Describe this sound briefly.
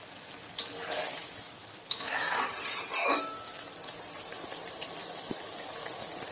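Soya chunks cooking in boiling, sizzling gravy in a kadai, a steady bubbling hiss, with a spoon stirring and scraping against the pan in several strokes.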